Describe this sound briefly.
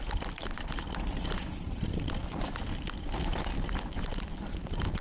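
Hardtail mountain bike clattering over a rocky trail, heard through a camera taped to the handlebars: a constant run of irregular rattles and knocks from the bars and frame, over a low rumble of wind and tyres.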